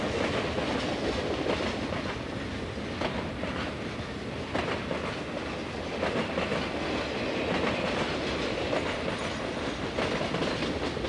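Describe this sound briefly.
Freight train of boxcars and lumber-loaded flatcars rolling past: a steady noise of steel wheels on rail with constant clicking over the rail joints.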